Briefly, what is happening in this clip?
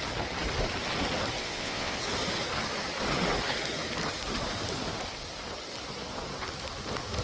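Storm surf breaking and surging over a rocky shoreline in gusting wind, a loud rushing roar that rises and falls.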